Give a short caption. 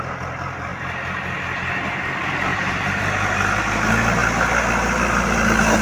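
JCB 3DX backhoe loader's diesel engine working under load as the front bucket pushes into and lifts a pile of crushed stone, with gravel scraping and pouring.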